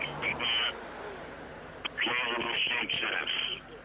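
Speech only: a man's voice coming over a phone or radio link, thin and cut off above the middle of the voice range, in a short burst and then a longer stretch of talk.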